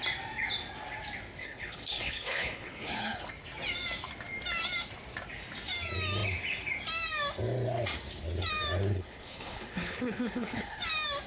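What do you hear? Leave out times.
Cat meowing repeatedly, several drawn-out calls, with small birds chirping in the background. A few light clicks come from a dog licking treats out of a stainless steel bowl.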